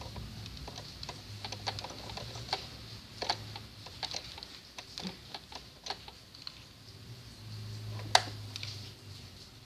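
Scattered light clicks and fabric rustle as bias tape and cloth are lined up under a domestic sewing machine's presser foot, with a faint low hum from the machine in two short spells. A sharper click comes about eight and a half seconds in.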